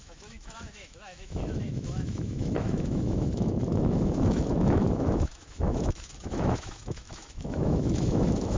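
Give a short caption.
Mountain bike running fast downhill over a dirt trail covered in dry leaves: loud wind rush on the helmet-camera microphone, mixed with the tyres rolling through the leaves and the bike rattling over bumps.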